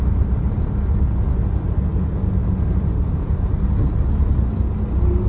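Dump truck's diesel engine running steadily as the hydraulic hoist tips the loaded bed higher, with a faint rising whine late on.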